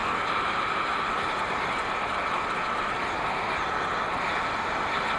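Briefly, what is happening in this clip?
Oxy-acetylene heating torch burning with a steady, even hiss as it preheats a cast-iron die plate for bronze brazing.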